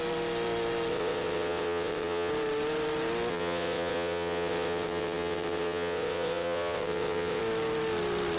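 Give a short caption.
Electric motors and propellers of a 250-size FPV racing quadcopter, heard from its onboard camera: a loud, steady whine that wavers a little in pitch as the throttle changes.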